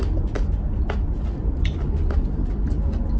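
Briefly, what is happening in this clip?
Close-up wet eating sounds: chewing and lip-smacking on Padang-sauce seafood.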